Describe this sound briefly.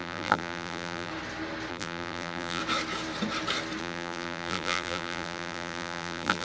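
Kitchen knife cutting raw chicken thigh on a plastic cutting board.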